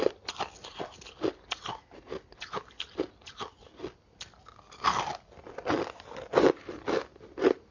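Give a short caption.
Shaved ice being bitten and chewed.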